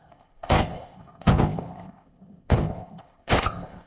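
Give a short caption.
Several hunters' shotguns firing a rapid volley at a flock of Canada geese coming into the decoys.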